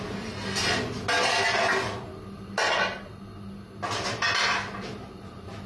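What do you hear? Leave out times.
Pots and metal baking trays clattering as they are shifted about in a low kitchen cupboard, in about four separate bursts.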